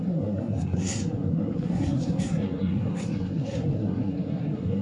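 Steady low rumble with a few soft brushing or rustling noises.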